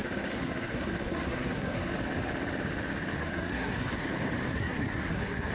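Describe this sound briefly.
Motorcycle engine running steadily as the bike is ridden, picked up by a GoPro on the rider's helmet chin.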